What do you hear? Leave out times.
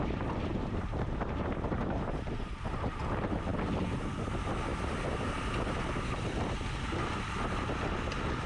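Steady wind rushing over the camera microphone of a road bike riding in a pack at about 25 mph.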